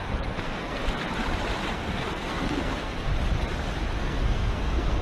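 Surf washing onto the beach, with wind buffeting the microphone and a heavy low rumble.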